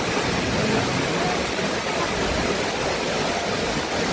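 Steady, even rushing noise of water, with no separate splashes or knocks.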